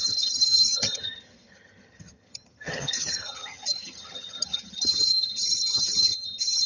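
Spinning reel's drag buzzing as a large hooked fish pulls line off the spool, in two runs of about a second and a half each, one near the start and one in the second half.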